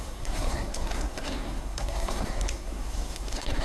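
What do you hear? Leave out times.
Flat-blade screwdriver snugging a hose clamp onto a hose, with faint, irregular small clicks and ticks of metal on metal, a few sharper than the rest.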